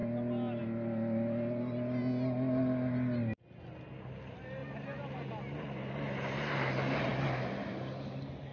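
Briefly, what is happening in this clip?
Rally jeeps racing past on a sand track, one after another in short cut-together shots. Each engine revs hard and climbs in pitch through the gears, swelling as the jeep nears and fading as it goes. The shots end abruptly.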